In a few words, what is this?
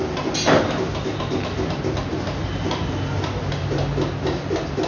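paper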